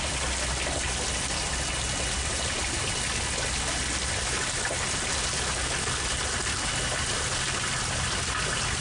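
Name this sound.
stream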